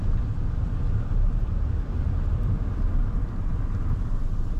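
Steady low rumble of road and tyre noise inside a moving car's cabin.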